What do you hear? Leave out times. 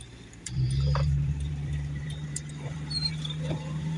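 Car engine running steadily, heard from inside the cabin.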